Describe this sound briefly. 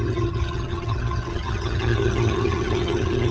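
MerCruiser 5.7 V8 sterndrive engine idling steadily out of the water on flushing muffs, warming up toward operating temperature; a steady, even low rumble.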